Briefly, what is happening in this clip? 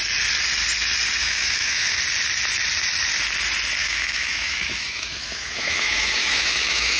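Ribeye steak sizzling on the hot plates of a Tefal OptiGrill Elite XL contact grill.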